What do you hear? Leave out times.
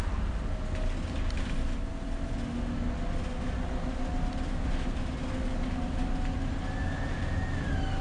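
ADL Enviro400 double-decker bus under way: a steady low engine and drivetrain rumble, with a whine that drifts slowly in pitch as the bus changes speed.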